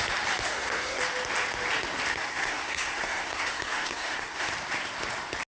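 Audience applauding, a dense patter of many hands clapping that is cut off abruptly near the end.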